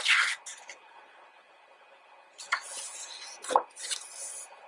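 Pages of a large, heavy photobook being turned by hand: a few papery swishes and rustles, with a soft thump a little past halfway.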